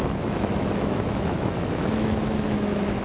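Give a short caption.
Wind rushing over the microphone of a moving motorcycle. Beneath it is a faint engine hum that steps up and down in pitch as the speed changes.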